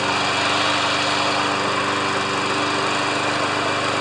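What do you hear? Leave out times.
Single-cylinder four-stroke Briggs & Stratton Quantum engine on a Craftsman Platinum push mower running steadily at speed, almost running right after having been clogged with oil.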